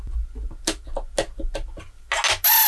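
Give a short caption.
Cordless Craftsman impact driver driving screws into a pine 1x2 frame through countersunk pilot holes, in three long runs, its motor whine wavering in pitch as the screws bite. Light clicks of clamps and wood being handled come first.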